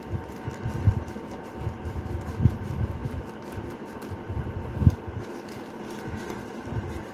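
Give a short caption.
Scissors snipping through a plastic courier mailer bag, with plastic crinkling and rustling as the bag is handled.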